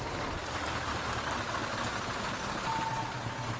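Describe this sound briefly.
Scania R500's V8 diesel engine running as the 8x4 tipper truck pulls its trailer past at low speed.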